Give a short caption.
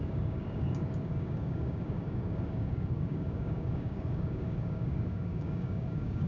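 Steady, loud roar of engines and rushing air heard inside the economy cabin of a Boeing 777-200ER as it climbs after takeoff. A faint steady whine runs through it.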